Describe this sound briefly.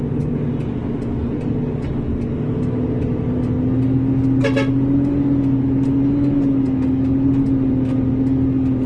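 Large truck's engine droning steadily as heard inside the cab while driving, its pitch shifting a little with speed.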